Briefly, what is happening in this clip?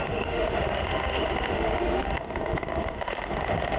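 Wind rushing over the microphone of a handlebar-mounted camera on a road bike moving at speed, mixed with tyre and road noise. The noise is steady and loud.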